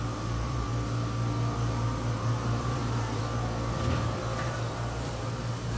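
A steady machine hum: a strong low drone with faint higher whining tones, holding level with no breaks.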